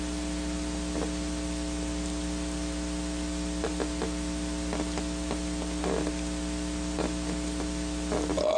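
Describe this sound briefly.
Steady electrical mains hum with faint scattered clicks.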